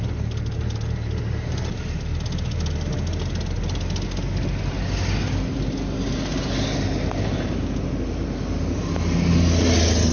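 Road noise inside a moving car: a steady rumble of engine and tyres, growing somewhat louder near the end.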